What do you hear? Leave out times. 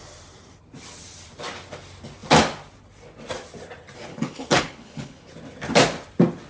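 Instant soup cups being knocked against each other, set down on a wooden table and packed into a cardboard box: a string of irregular knocks and clunks with cardboard rustling in between.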